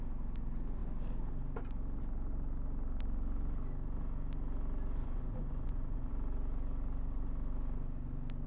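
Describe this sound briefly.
Bus engine running with a steady low hum and rumble, heard from inside the passenger saloon.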